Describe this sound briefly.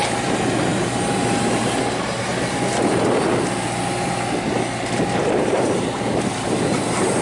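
Heavy tracked diesel machinery working under load in mud, as it pulls a bogged combine harvester free.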